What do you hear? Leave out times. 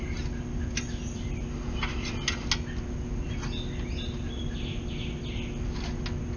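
Outdoor ambience of birds chirping over a steady low hum, with a few sharp metallic clicks from a hand tool on the motorcycle's footpeg and exhaust mount fittings.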